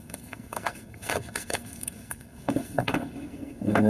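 Irregular light plastic clicks and taps as the snap-on back covers of Samsung Galaxy S5 phones are pressed into place and the phones are handled, with a few duller knocks near the end as phones are set down on a hard table.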